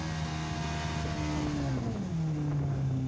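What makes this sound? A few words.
outboard motor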